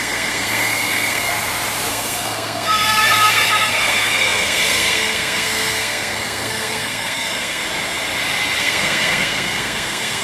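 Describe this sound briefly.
Steady machinery noise of a factory workshop: a low hum with a hiss.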